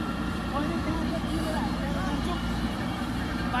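JCB backhoe loader's diesel engine running steadily while its backhoe bucket digs into soil.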